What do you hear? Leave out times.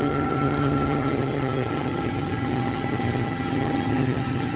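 New Holland LB 115.B backhoe loader's diesel engine and drivetrain running steadily at road speed, heard from the cab: a continuous drone with a few steady high whining tones over it.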